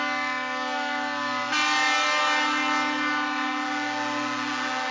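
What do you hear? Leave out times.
Truck air horns blowing long held chords.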